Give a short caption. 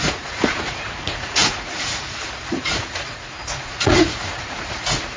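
Shovel digging into and turning loose, dark soil in a raised bed, mixing in amendment.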